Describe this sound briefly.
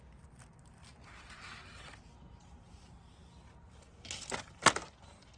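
Wrapping on a long cardboard firework tube crinkling and tearing as it is pulled open by hand, with scattered light clicks.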